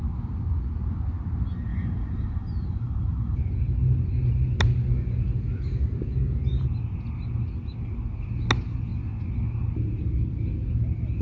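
Three crisp clicks of a Callaway wedge striking a golf ball, about four and then three seconds apart, over a faint outdoor background with faint bird chirps.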